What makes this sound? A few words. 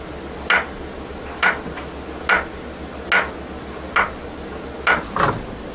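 knife chopping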